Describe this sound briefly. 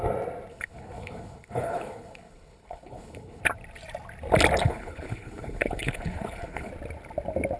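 Underwater sound as picked up by a camera in its housing: water gurgling and rushing past as the spearfisher swims down, broken by irregular sharp knocks and clicks.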